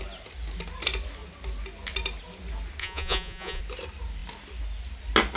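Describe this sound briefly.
Small clicks, taps and scrapes of a screwdriver working the terminal screws of a plastic light switch while the switch is handled.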